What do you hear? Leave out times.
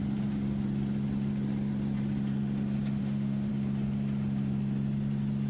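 8060 rice combine harvester running steadily as it cuts through the paddy, its engine and machinery a constant low drone.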